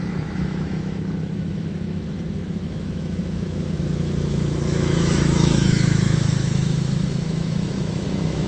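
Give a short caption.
Small underbone (bebek) motorcycles running past on a road.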